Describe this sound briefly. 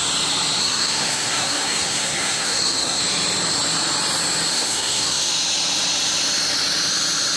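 Bridgeport milling machine's end mill cutting aluminium plate under CNC control: a loud, steady high-pitched whine over a dense hiss.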